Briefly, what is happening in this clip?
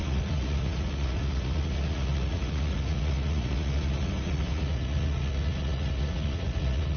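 Helicopter in flight heard from inside the cabin: a loud, steady low drone of rotor and engine with an even hiss over it.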